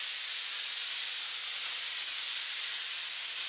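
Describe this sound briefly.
Gravity-feed paint spray gun hissing steadily as it sprays paint.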